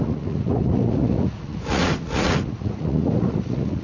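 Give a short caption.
Low, uneven rumbling noise, wind- or surf-like, with sharp clicks cutting through it.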